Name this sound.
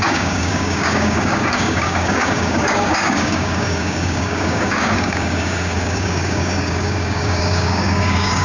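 excavator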